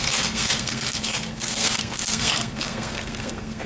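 Bible pages being leafed through: paper rustling and crinkling in quick, uneven strokes that die away near the end.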